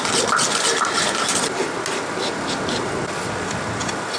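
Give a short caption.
A wooden stick stirring wood filler in a small plastic pot, with rapid clicks and scrapes against the pot's sides.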